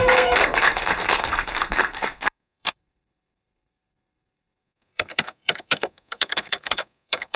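Audience applauding, cut off abruptly about two seconds in. After a silence, a single click and then a quick run of computer keyboard keystrokes, typing a search term.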